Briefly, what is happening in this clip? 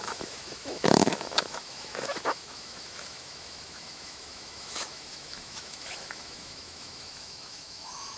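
A knife cutting and scraping through the rind and flesh of a large green gourd.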